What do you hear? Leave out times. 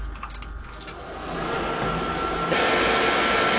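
A machine running with a steady whirring rush and a thin whine.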